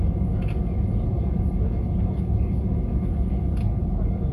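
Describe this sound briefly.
Airbus A320-200 cabin noise while taxiing after landing: a steady low rumble of the engines at idle and the rolling airframe, with a faint steady whine above it.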